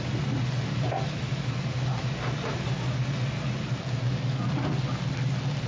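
Okonomiyaki frying on a teppan iron griddle, sizzling steadily over a low steady hum, with a few light knocks now and then.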